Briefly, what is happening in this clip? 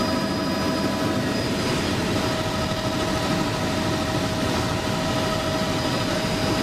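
Helicopter cabin noise in flight: the engine and rotors run steadily, with a constant high-pitched whine over a dense rumble. It is heard from inside the cabin.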